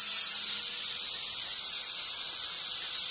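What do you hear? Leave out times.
Angle grinder running with a finishing disc on a TIG-welded stainless steel pipe joint, smoothing the weld.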